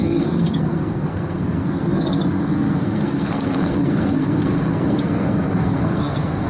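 House sparrow chirping in short notes at a nest box, with a brief flutter of wings about three and a half seconds in as it flies off; a few more falling chirps come near the end. A steady low rumble runs underneath.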